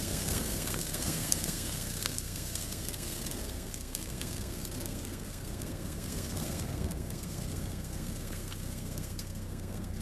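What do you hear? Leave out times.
Wind-driven dust and grit pelting a Toyota's windscreen and body in a dust storm: a dense rushing hiss peppered with sharp ticks, hard enough to pit the glass and paint. Under it runs the steady low hum of the vehicle's engine.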